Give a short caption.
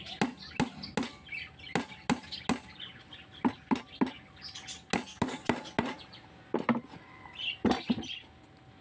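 Claw hammer driving small nails into a plywood box.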